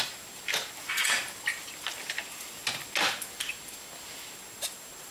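Irregular mechanical clicks and clunks from a high-compression Monkey bike's kickstart being worked while the engine is not running, with about nine knocks and the loudest about three seconds in. The engine has just failed to start.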